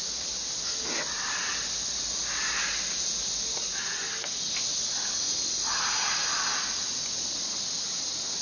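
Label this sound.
insects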